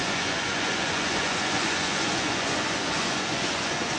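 Pakistan Railways passenger train's coaches rolling along the track, a steady, even running noise with no clear beat.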